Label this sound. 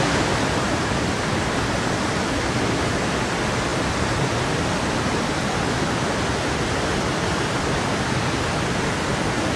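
stream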